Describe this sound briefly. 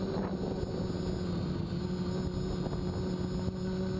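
BlueSkyRC Spider Quad quadcopter's motors and propellers, heard close up from a camera mounted on the craft.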